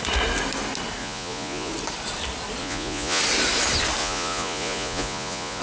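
A pigeon cooing faintly: a low call that rises and falls, repeated every second or so. There are a few small clicks near the start and a brief hiss of noise around the middle.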